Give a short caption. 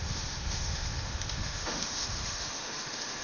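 Water gushing steadily from the taps of a newly opened well, with people's voices in the background.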